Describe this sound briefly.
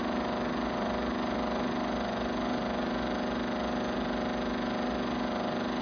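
Film projector running steadily: a constant mechanical hum from its motor and film transport, with no soundtrack.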